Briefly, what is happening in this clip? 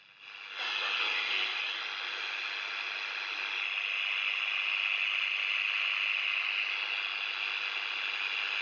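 Philips AE1595 pocket transistor radio handled with scattered small clicks and taps.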